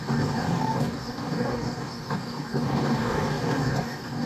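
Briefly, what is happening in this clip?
Electric food processor running steadily while zucchini chunks are pushed down the feed tube onto the shredding disc, with a few sharp knocks along the way.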